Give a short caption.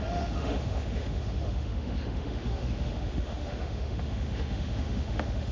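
A slow-moving Mercedes G-Class SUV passing close by with a steady low rumble, mixed with footsteps, phone-handling knocks and scattered voices of people nearby.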